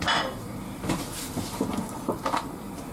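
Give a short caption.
Chopsticks knocking and clicking against a wooden cutting board and a small ceramic bowl as pieces of raw meat are picked up and moved.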